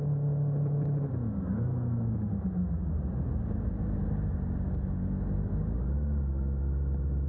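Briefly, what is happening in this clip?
Kawasaki ZX-6R inline-four sport-bike engine running while ridden.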